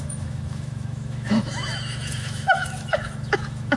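A dog barking in play: four short, sharp barks over the last second and a half, the first the loudest, over a steady low hum.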